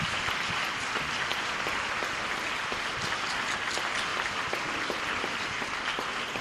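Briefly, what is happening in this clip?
Audience applauding.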